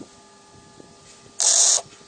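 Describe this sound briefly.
Electric arc welding on the steel arm of a floor crane.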